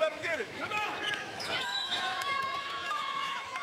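Basketball sneakers squeaking on a hardwood court during play, with a few ball bounces and spectators' voices in a large hall. A steady high tone runs through the second half.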